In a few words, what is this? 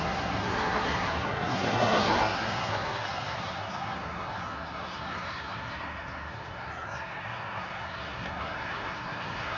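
car engine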